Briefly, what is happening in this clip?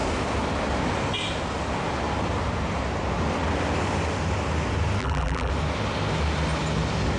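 Old street tram running on its track.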